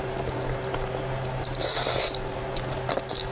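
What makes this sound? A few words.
eating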